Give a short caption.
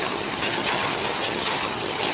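AHD-50 paper cup forming machine running: a steady, dense mechanical clatter of rapid clicks and rattles as its turrets index and form the cups.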